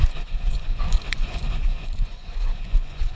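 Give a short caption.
Dog's paws thudding on snow in a fast, irregular run while a GoPro carried close to the dog jostles, with low wind buffeting on the microphone and scattered short clicks.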